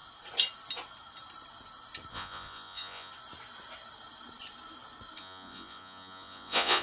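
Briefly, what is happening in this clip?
Ghee melting in hot oil in a frying pan: scattered small ticks and crackles throughout.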